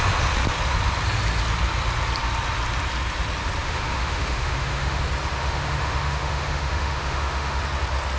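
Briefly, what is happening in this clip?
Wind rumbling on the action camera's microphone over the steady rush of a shallow, stony stream.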